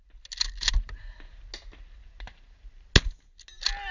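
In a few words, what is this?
shotgun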